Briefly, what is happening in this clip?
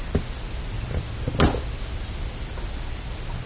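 Snap-ring pliers fitting a small steel C-clip onto a rocker arm trunnion.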